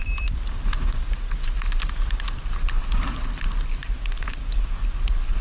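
Wind buffeting the microphone as a steady low rumble, with many scattered light ticks and taps, consistent with rain spattering on the camera. A steady high tone sounds in the first moment and stops.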